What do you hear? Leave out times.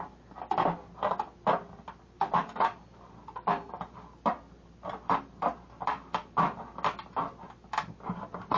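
A knife blade being driven through the thin sheet metal of a cookie tin lid: dozens of sharp, irregular metallic strikes, with short pauses between runs of blows.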